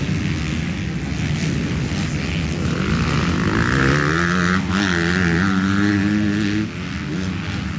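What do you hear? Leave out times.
MX2-class motocross bikes racing on a dirt track, their engines revving up and falling back again and again as the riders throttle through the course.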